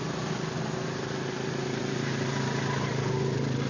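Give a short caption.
Heavy rain hissing steadily.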